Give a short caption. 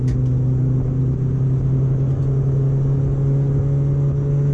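Honda Civic EF2's single-carburettor D15B 1.5-litre four-cylinder engine running under load, heard from inside the cabin.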